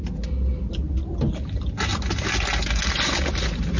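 Fast-food paper packaging crinkling and rustling as it is handled, a few small clicks at first and then a dense crackling from about halfway through.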